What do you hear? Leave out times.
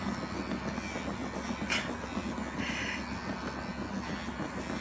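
Electric animal clippers running steadily, shearing wool from a German angora rabbit's chest.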